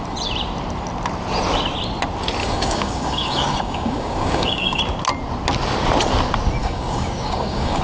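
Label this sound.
water splash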